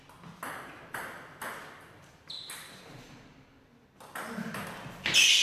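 Table-tennis ball clicking sharply off bats and table during a doubles rally, a string of quick hits. Near the end there is a louder, longer burst of noise.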